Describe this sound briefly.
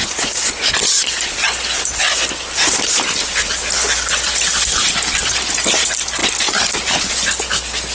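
A small long-haired dog panting as it runs about, with many short, irregular clicks and scuffs.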